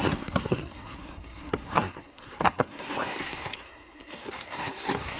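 A hand rummaging through plastic bags and packets in a plastic basket: crinkling plastic and small items shifting, with a few sharp clicks or knocks about one and a half to two and a half seconds in.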